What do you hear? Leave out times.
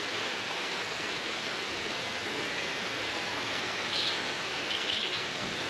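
Waterfall and river water rushing steadily, with a few short high chirps now and then.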